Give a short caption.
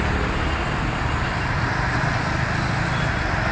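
Big tourist coaches driving past.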